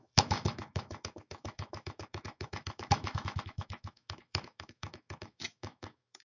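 A rapid run of sharp clicks or knocks, about eight to ten a second, that stops abruptly a little after six seconds in.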